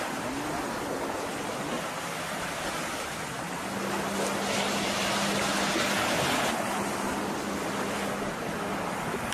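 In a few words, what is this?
surf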